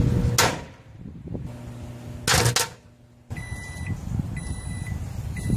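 Microwave oven running with fireworks inside, a sharp bang about half a second in and a double bang about two and a half seconds in as they go off. Then the microwave's end-of-cycle signal beeps four times, about a second apart: the cooking is done.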